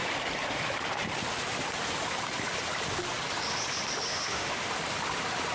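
Shallow rocky stream running steadily over stones, with a few faint knocks and a brief high buzz about three and a half seconds in.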